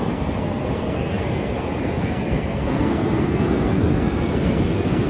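Ocean surf breaking and washing up a sandy beach: a steady rush of noise that grows a little louder about two and a half seconds in.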